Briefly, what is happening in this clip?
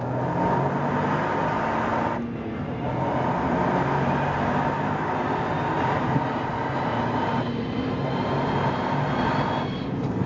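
Toyota GR Yaris rally car's turbocharged 1.6-litre three-cylinder engine heard from inside the cabin, pulling hard through the gears and repeatedly dropping off throttle for braking and shifts before picking up again.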